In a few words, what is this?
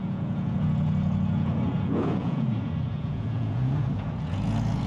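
race car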